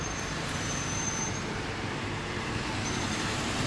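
Steady road traffic noise: an even wash of passing cars and engines with a low hum, and a thin high whine heard twice.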